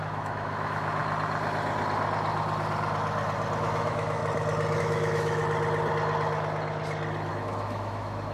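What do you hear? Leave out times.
A Detroit Diesel two-stroke truck engine idling steadily.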